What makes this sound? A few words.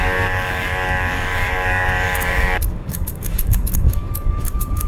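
hair clippers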